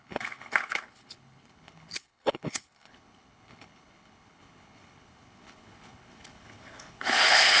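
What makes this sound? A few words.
lighter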